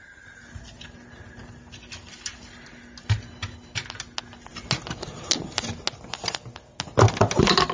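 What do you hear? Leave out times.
Handling noises: scattered clicks, taps and scrapes as a torpedo level and the fire alarm panel enclosure are handled.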